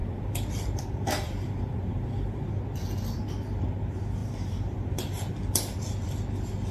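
Handling noise of a coiled Monster Rock guitar cable being unwound: soft rubs and small clicks of the cable and its metal jack plugs, in a few short bursts, over a low steady hum.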